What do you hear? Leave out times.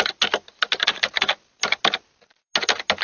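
Typing keystrokes.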